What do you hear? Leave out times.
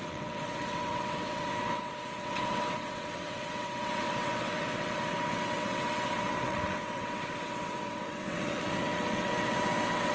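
Case IH Steiger 420 four-wheel-drive tractor's diesel engine running under load as it pulls a 16-row corn planter across the field, with a steady high whine over the engine. The sound grows louder as the tractor comes close.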